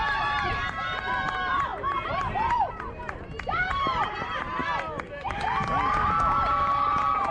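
Several high-pitched voices of softball players yelling and chanting cheers. Long drawn-out calls come at the start and again a little past the middle, with shorter shouts between them.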